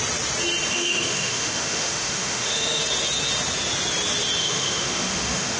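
Steady hiss of rain and of car tyres moving through a waterlogged road in slow traffic. Faint brief tones come about half a second in and again from about two and a half seconds in.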